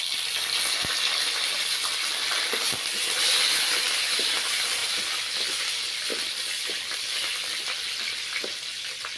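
Curry leaves, dried red chillies, mustard seeds and fenugreek sizzling and spluttering in hot oil in a clay pot: the tempering (thalippu) for a kara kuzhambu. It is a steady high hiss with scattered small pops, loudest about four seconds in, then slowly dying down.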